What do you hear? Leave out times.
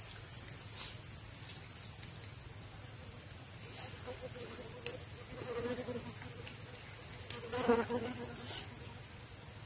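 Insects trilling in one steady, unbroken high-pitched tone, with a couple of faint clicks.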